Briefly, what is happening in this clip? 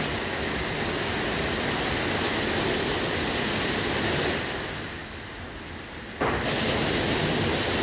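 WashTec SoftCare2 Pro rollover car wash at work: a steady rush of water spray with the gantry's brushes and machinery running.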